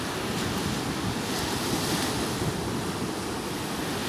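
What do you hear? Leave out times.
Small sea waves breaking and washing up a sandy beach.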